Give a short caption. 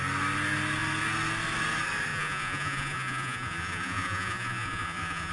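Ski-Doo Tundra snowmobile running at trail speed, its engine and track going steadily while the pitch rises and falls gently with the throttle.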